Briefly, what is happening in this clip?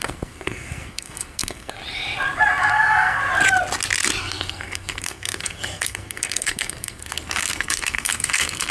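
Plastic lollipop wrapper crinkling and crackling in the hands.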